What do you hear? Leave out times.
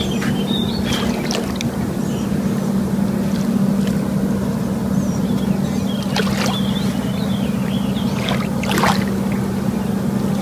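A steady low motor hum that holds one pitch throughout.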